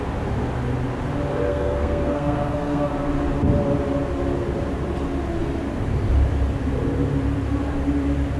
Funchal - ceremony
This is a recording I made from the balcony of a ceremony I couldn't identify but that could be heard from afar. Sinister and immersive...